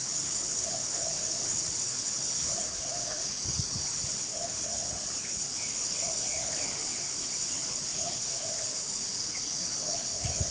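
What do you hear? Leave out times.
Steady high-pitched insect chorus.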